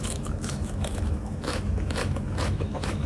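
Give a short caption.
Close-miked chewing and mouth sounds of a person eating rice and chicken curry by hand, with the sounds of fingers mixing rice into the curry.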